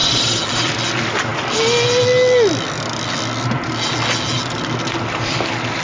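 Spinning reel's drag buzzing as a hooked fish pulls line off the bent rod. About two seconds in, a long held whoop that falls away at its end is the loudest sound.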